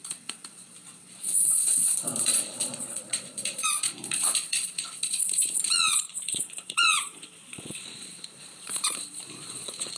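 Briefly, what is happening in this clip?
A rubber squeaky ball squeaks again and again as a poodle bites down on it, in quick pairs and short runs of sharp squeaks, with rustling between them.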